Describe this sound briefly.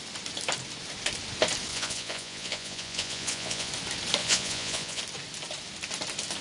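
Steady heavy rain, with a dense patter of individual drops striking close by.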